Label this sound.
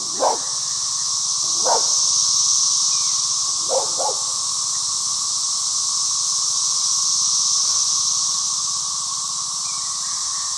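cicadas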